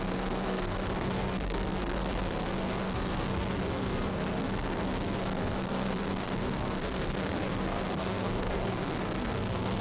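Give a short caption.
Open-cockpit ultralight aircraft in cruising flight: its engine and propeller drone at one constant pitch under a loud, continuous rush of wind.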